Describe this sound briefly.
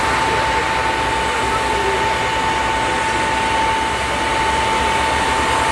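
Steady motorway traffic noise of passing cars, with a constant high whine running under it.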